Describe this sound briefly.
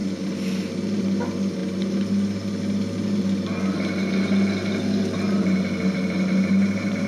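Radio-controlled King Tiger tank model's sound unit playing a steady, simulated tank-engine rumble while the model drives, its swells matched by the proportional smoke unit's exhaust puffs.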